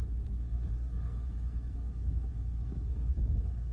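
Fishing boat's engine running steadily: a low rumble with a faint, even hum over it.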